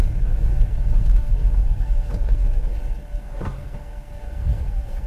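Low rumble of a Tesla Model 3's tyres churning through unplowed snow under full throttle, heard inside the cabin, with a faint steady whine. Traction control is holding power back as the rear wheels slip. The rumble eases about three and a half seconds in.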